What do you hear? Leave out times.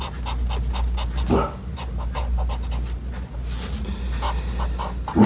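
A dog panting, with the faint scratch of a felt-tip marker on paper.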